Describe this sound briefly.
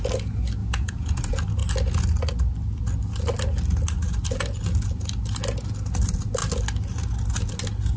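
A snap-off utility knife blade shaving thin curls from a bar of green soap: a continuous run of soft scraping and crisp crackling cuts, with a low steady hum underneath.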